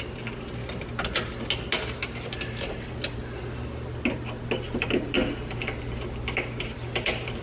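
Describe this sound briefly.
Scattered light clicks and taps of a small screwdriver and fingers working a wire into a plastic screw-terminal block on a thermostat base plate and tightening the terminal screw, over a low steady hum.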